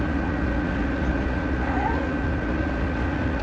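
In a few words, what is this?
hum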